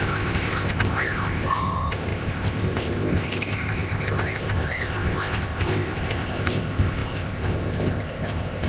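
Steady low hum and rumble of a moving fairground kiddie ride, with people chattering in the background.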